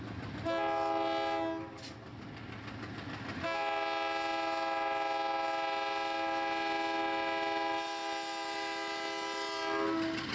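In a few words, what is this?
train horn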